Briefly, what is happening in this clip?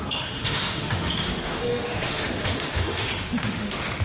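Fencing footwork and blade action: feet stamping and sliding on the piste with sharp clicks of blades, and short voices in between.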